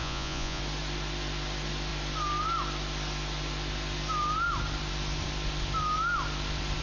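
A bird calling four times, about every two seconds, each call a short clear whistled note that lifts slightly then drops sharply, against near silence with a faint steady low hum.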